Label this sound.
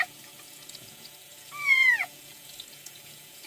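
kitten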